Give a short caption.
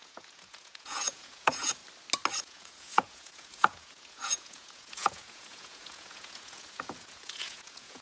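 A cleaver-style kitchen knife cutting onions on a wooden board: scattered single cuts and knocks as the onions are peeled and halved, a brief rustle of onion skin.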